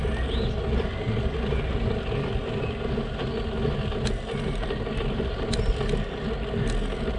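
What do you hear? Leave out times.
Road bike climbing on asphalt with steady tyre and rolling noise and light ticks.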